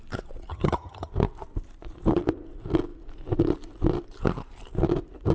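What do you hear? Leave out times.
Clear ice cubes bitten and crunched close to a clip-on microphone: a dense, continuous run of sharp cracks and crackles as the ice is chewed.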